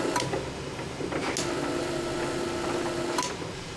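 Tubular curtain motor, driven from the smart-switch app, starting with a sharp click, running with a faint steady hum for nearly two seconds, then stopping with another click. A smaller click comes just before.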